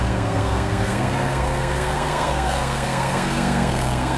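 Off-road race truck's engine running hard as the truck drives across dirt, its pitch rising and falling with the throttle.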